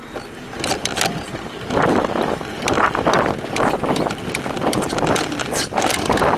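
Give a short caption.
Wind rush on a frame-mounted camera's microphone as a mountain bike rides along a street, with clicks and knocks from the bike.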